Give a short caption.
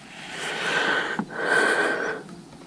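Spinning reel being cranked in short spurts, its gears whirring faintly with a few clicks, as line is reeled in against a hooked catfish.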